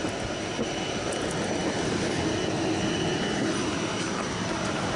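Steady rush of an aircraft turbine engine with a thin high whistle over it, heard through the opening cabin door, with a couple of faint clicks as the airstair door is lowered on its cable.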